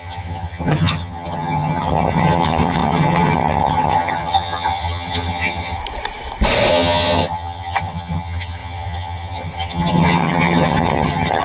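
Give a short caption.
Scuba regulator breathing underwater: a hiss on each inhale alternating with a longer gurgling rush of exhaled bubbles, a few slow breaths in all.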